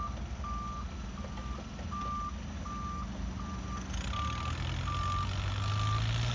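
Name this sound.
reversing alarm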